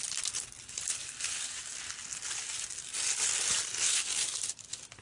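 Clear plastic wrapping crinkling and crackling as it is handled and pulled open by hand. Louder crackles come at the start and again about four seconds in, then it dies down just before the end.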